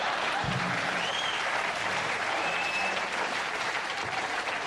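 Studio audience applauding after a joke, dying down near the end.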